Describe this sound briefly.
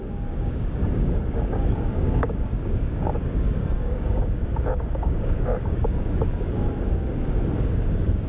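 Airflow buffeting the camera microphone on a hang glider in flight: a loud, steady wind rush with its weight at the low end. A few faint short tones are heard through it.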